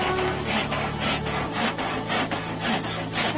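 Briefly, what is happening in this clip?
Handsaw cutting through a wooden board.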